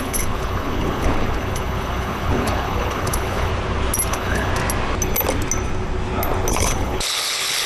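Small steel valve parts from a diesel cylinder head (valves, springs and keepers) clinking and clicking against metal and each other as the head is stripped. About six and a half seconds in this gives way to a steady motor whir with a constant high whine.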